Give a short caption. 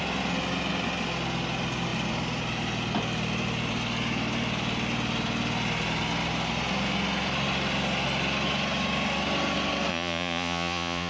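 Massey Ferguson 260 tractor's three-cylinder diesel engine running hard, labouring under the weight of a heavily loaded sugarcane trolley. The sound is steady.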